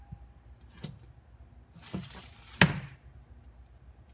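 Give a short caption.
Freshly baked roast paan loaves being pulled apart and stacked on a foil-lined metal baking sheet: rustling and crinkling of foil and crust.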